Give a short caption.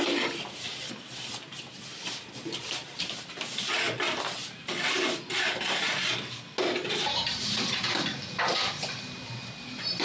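Cement plastering by hand: a mason's steel trowel scraping and knocking in a metal mortar pan and working mortar onto a brick wall.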